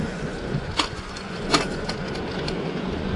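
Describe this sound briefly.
Bicycle riding along a paved street: tyre and wind noise on the microphone.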